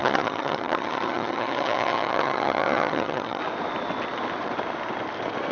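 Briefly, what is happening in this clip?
On-board sound of a BMW K1200R's inline-four engine running under way with wind and road noise.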